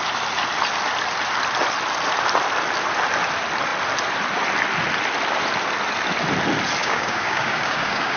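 Steady splashing and rushing of pond water as a hooked trout thrashes at the surface while being played on a fly rod.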